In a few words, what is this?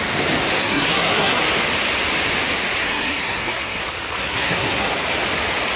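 ocean waves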